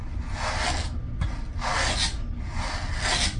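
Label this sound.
dog brush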